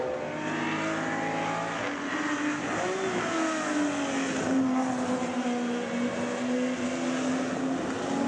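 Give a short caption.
Several racing cars' engines revving hard as they lap the circuit. Their notes climb through the gears and drop at each shift and under braking, overlapping one another.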